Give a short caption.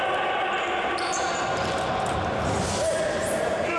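Futsal being played in a large sports hall: the ball being kicked and bouncing on the court, with players' shouts and calls echoing around the hall.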